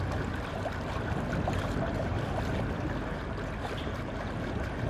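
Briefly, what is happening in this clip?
Steady rush of river water around a moving narrowboat, with a low rumble underneath.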